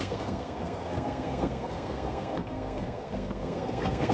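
Jan Shatabdi Express passenger train running along the track: a steady, loud rumble with rattling.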